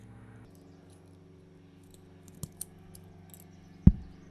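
Hobby knife cutting a thin-walled 3D-printed plastic part, with a couple of small clicks about two and a half seconds in. A single dull knock on the wooden bench comes about four seconds in. A steady low hum runs underneath.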